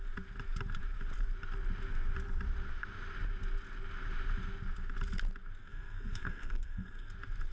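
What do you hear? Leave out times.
Mountain bike descending a rough dirt trail, heard from a helmet-mounted camera: a steady wind rumble on the microphone, with constant rattling and knocks from the bike and tyres over bumps.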